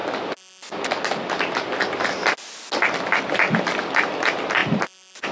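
Audience applauding, with scattered claps growing denser about halfway through. The sound cuts out briefly twice.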